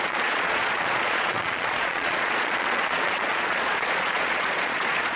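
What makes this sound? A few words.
crowd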